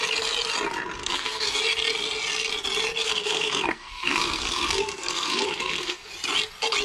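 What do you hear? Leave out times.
Motorized equine dental float running and grinding down a horse's lower cheek teeth: a steady motor whine over a harsh rasping grind, dropping out briefly several times as the float is eased off the teeth.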